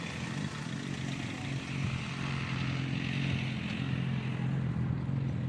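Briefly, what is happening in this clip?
Road traffic.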